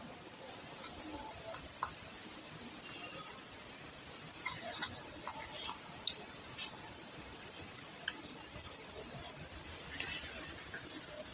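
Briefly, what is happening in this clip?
A cricket trilling steadily, a faint high-pitched continuous chirr.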